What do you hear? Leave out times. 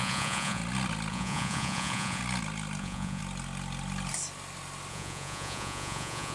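Ferrari 458 Italia's 4.5-litre V8 running at a steady idle with slight wobbles in speed.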